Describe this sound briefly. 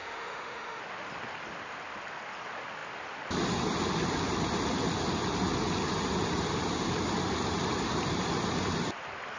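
Shallow stream running over rocks, a steady rush of water.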